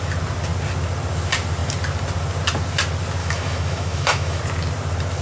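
Corded hair iron clicking and tapping as it is clamped and drawn through the hair: about seven sharp, irregular clicks, the loudest about four seconds in, over a steady low hum.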